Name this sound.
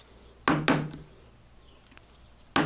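mallet and chisel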